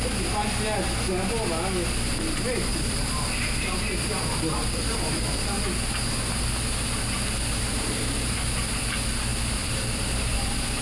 TaoMi Li., 青蛙阿婆民宿 埔里鎮 - In Bed and Breakfasts
Frog calls, In Bed and Breakfasts